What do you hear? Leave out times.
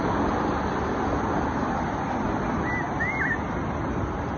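Steady rushing outdoor noise of wind on the microphone over the distant hum of city traffic, with a few faint short high chirps now and then.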